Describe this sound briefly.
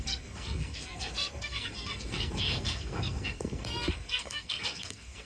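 A mixed aviary flock of small finches and canaries chirping and twittering, with wings fluttering as birds fly between perches.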